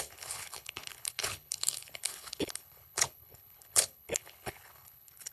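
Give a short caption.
Glossy slime being squeezed and stretched by hand into a thin sheet: a run of irregular sticky pops and crackles as the film tears.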